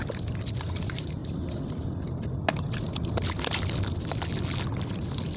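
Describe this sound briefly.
Hands crushing and crumbling a water-soaked red sand-cement slab in a metal basin of water: wet crunching and squelching with many small crackles and clicks and water sloshing, over a steady low rumble.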